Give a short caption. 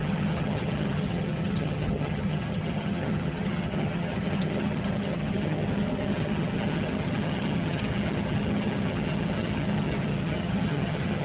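A vehicle's engine running steadily under way, a constant low hum with road noise, heard from the back of the vehicle.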